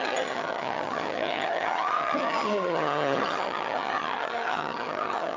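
Basketball game in a gymnasium: the ball being dribbled on the hardwood court and sneakers squeaking, mixed with players' and spectators' voices echoing in the hall.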